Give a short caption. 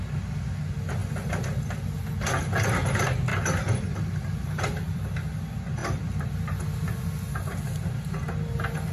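Diesel engine of a Hitachi Zaxis 210F amphibious excavator running steadily, with scattered knocks and clanks as the bucket and boom work the mud.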